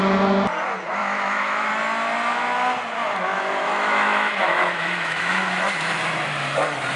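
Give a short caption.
Lada 2107 rally car's four-cylinder engine run hard at high revs.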